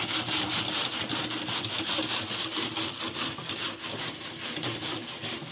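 Hand-operated groundnut sheller being worked: its toothed handle drives the pods against a mesh grille, with a dense, irregular crackle and rattle of shells breaking and husks and nuts falling.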